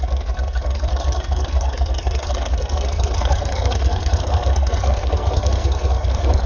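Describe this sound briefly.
Rolls-Royce Phantom III 7.3-litre overhead-valve V12 engine just after starting.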